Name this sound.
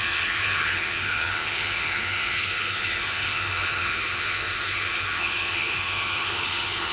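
hair clippers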